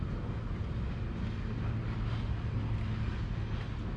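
A steady low mechanical hum, a little stronger in the middle, over outdoor background noise with some wind on the microphone.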